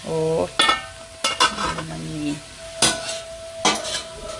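Stirring in a metal cooking pot, with about five sharp clinks as a metal ladle or spoon knocks against the pot.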